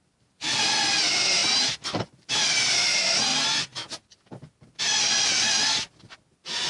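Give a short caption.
Handheld cordless drill boring a row of holes through a wooden board. It runs in stop-start bursts.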